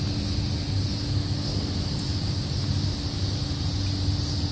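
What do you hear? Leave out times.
Steady outdoor ambience: insects droning at a high pitch, over a low rumble and a faint steady hum.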